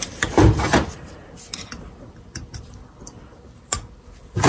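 Small sharp metal taps on an Argo 8x8 carburetor as the float hinge pin is tapped into place with a screwdriver. There are a few scattered taps, a louder one about half a second in and the loudest near the end.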